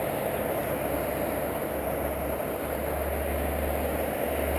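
Road traffic with a steady low engine rumble, growing somewhat louder in the second half as cars pass.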